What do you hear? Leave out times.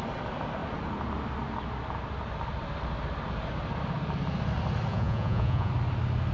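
Road traffic on the road alongside.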